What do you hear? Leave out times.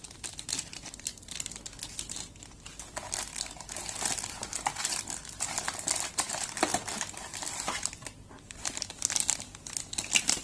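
Clear plastic packaging bags crinkling and rustling in irregular bursts as toy launcher parts in them are handled.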